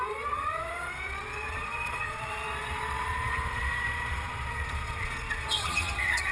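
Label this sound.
go-kart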